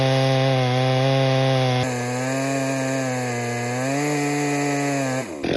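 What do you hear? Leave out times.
Stihl MS462 chainsaw with a 32-inch bar and a square ground chain ripping lengthwise through a large white fir log.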